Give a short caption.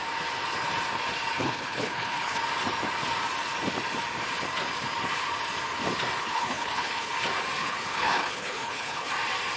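Santa Fe 3751, a 4-8-4 steam locomotive, working a passenger train toward the listener: a steady hiss of steam with scattered knocks from the running gear and rails.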